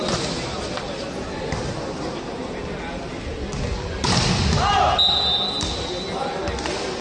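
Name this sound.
referee whistle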